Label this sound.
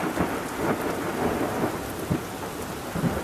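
thunderstorm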